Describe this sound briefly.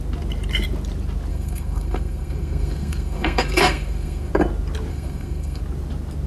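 Cutlery clinking and scraping against china plates and teacups in scattered, irregular light clinks, over a faint steady low hum.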